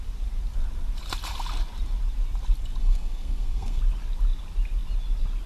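Water sloshing as a fish is held and released in shallow river water, with one short splash about a second in, over a steady low rumble.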